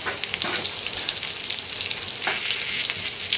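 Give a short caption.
Pieces of flour-dredged meat frying in bacon grease in a cast-iron skillet: a steady sizzle dotted with many small crackling pops.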